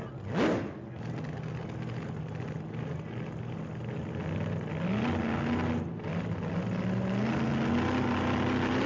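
A car engine accelerating, its pitch climbing in steps and its level building to the loudest point near the end. A brief, sharp rising sweep sounds about half a second in.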